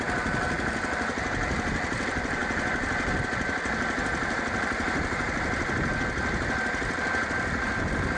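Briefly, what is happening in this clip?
Vintage single-cylinder diesel tractor engine running steadily under way on the road.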